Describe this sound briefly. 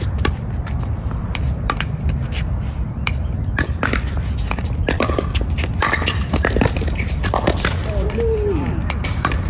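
Pickleball paddles striking the plastic ball and the ball bouncing on the hard court: sharp pops at irregular intervals, a couple of dozen across the stretch, with faint talk in between.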